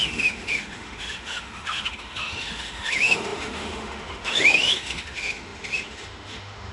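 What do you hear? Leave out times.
Arrma Granite 4x4 RC monster truck's electric motor and drivetrain whining at speed, the pitch rising and falling with the throttle.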